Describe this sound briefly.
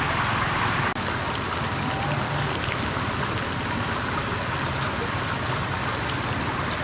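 Steady rush of a stream flowing.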